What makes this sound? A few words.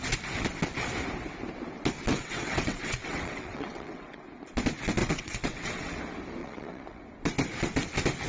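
fireworks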